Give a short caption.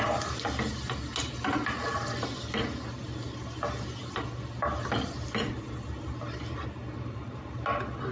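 Hot oil sizzling in a pot while a wooden spoon stirs and scoops out fried drumstick and potato pieces, knocking sharply against the pot several times.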